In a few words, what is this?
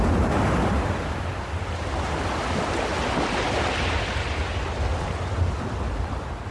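rushing noise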